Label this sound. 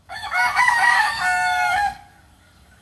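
rooster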